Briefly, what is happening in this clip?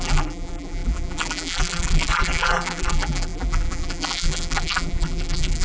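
Trading cards being handled and a foil card pack torn open by hand, heard as crinkling, rustling and clicking in several short bursts.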